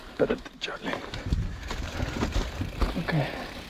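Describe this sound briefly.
Giant Trance 29 mountain bike riding over a leaf-covered dirt trail: tyres crunching through dry leaves, with frequent clicks and knocks from the bike over roots and rocks.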